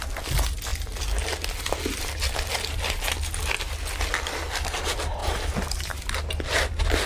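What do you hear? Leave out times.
Aluminium foil wrapping on a large shawarma roll crinkling as it is gripped and peeled back, mixed with close-miked chewing of big mouthfuls; a dense run of crackles and clicks with no pauses.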